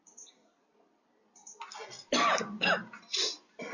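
A person coughing, a short fit of about four coughs in quick succession starting about one and a half seconds in, the first full cough the loudest.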